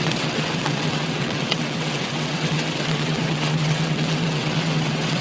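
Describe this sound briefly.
Heavy rain on a moving car together with the hiss of tyres on the wet road, heard inside the cabin over a steady low engine hum.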